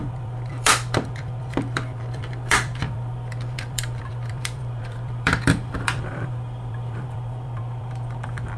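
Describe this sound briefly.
Plastic case halves of a Dish Network 21.0 IR/UHF Pro remote being pried apart: irregular sharp snaps of the snap-fit clips releasing, with lighter clicks and rattles of handling in between. A handful of the snaps are much louder than the rest.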